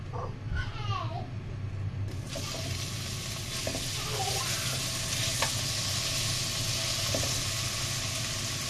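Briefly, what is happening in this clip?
Sliced onions frying in hot oil in a wok.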